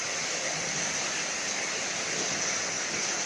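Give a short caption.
Heavy tropical downpour.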